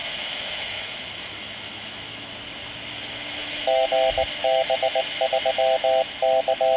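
Steady hiss from a Yaesu handheld radio's speaker. About three and a half seconds in, the GB3KD amateur repeater's Morse-code ident starts: a mid-pitched tone keyed in short and long beeps, grouped into letters.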